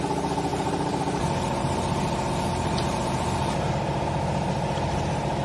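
Vertical clothing baler's hydraulic power pack, an electric motor driving the pump, running steadily with an even hum and whine. It starts just before and cuts off sharply shortly before the end.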